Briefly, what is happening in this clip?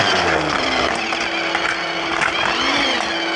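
A Lego Duplo battery train's motor running with a steady whine as it travels, its wheels clicking over the joints of the plastic track.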